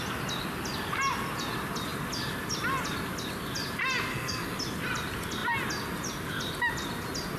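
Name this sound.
coot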